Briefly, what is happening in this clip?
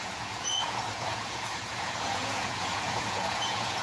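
Running noise of a moving passenger train heard from the vestibule between two coaches: a steady rumble with clattering and rattling from the gangway between the coaches.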